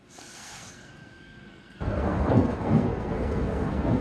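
Passenger train sound: first a faint hiss with a thin steady whine, then about halfway through a sudden change to the loud, steady rumble of the train running, as heard from inside the carriage.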